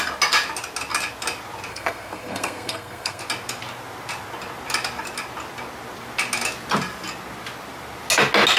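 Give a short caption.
Metal tooling and clamps on a drill press clinking and knocking in irregular sharp strikes as the setup under the table is worked by hand.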